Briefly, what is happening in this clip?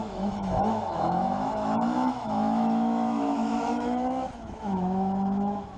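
Rally car engines revving hard as the cars climb the stage, the pitch sweeping up and dropping back again and again with each gear change and corner.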